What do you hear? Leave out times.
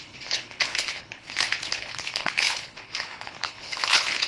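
Paper bouquet wrapping crinkling and rustling in irregular bursts as hands gather and fold it around the flower stems.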